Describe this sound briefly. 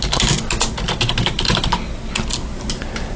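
Computer keyboard typing.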